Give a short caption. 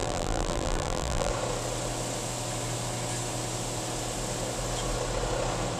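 Steady air-blower hum with a constant low drone underneath, heard from inside a car's cabin.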